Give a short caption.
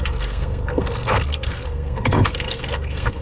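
Centre-console climate-control switches of a 2021 Mercedes C300 being pressed over and over, a string of irregular clicks over a steady low cabin hum.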